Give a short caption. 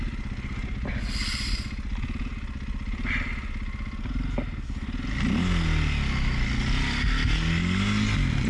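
KTM 530 EXC-R four-stroke single-cylinder dirt bike engine revving up and down as it is ridden over rough ground, with clattering and scraping.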